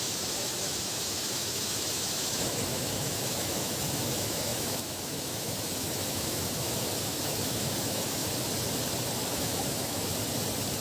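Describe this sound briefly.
Loud, steady rushing of water pouring over a lake's overflow weir and streaming across stone.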